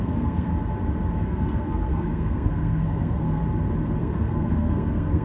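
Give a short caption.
Cabin noise inside a Boeing 737-800 as it taxis: the CFM56-7 engines run at low, steady power, a constant rumble with a steady whine over it.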